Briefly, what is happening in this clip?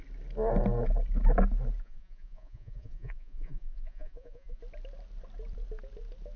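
Underwater sound picked up through a camera housing: a steady low rumble of moving water.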